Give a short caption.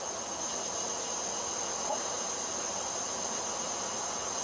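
Steady high-pitched whine over an even hiss.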